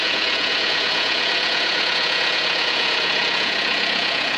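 Engine of a lifting machine running steadily at a constant speed, holding a heavy load aloft.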